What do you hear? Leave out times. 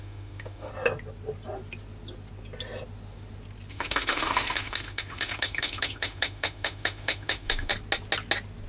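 Water kefir dripping back into its jar as the soaked fruit is fished out.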